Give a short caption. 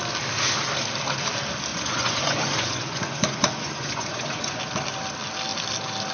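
Potato and eggplant curry sizzling and bubbling in its own juices in an aluminium pressure cooker pot as it is stirred with a spatula.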